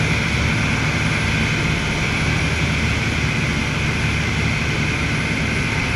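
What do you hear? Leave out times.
Dive boat's engine running steadily at speed, heard from inside the covered cabin, with the rush of water and wind along the hull.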